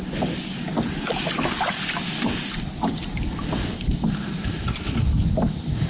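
Plastic fishing kayak on open water: water lapping at the hull with scattered light knocks and clicks, and two brief hissing rustles in the first three seconds.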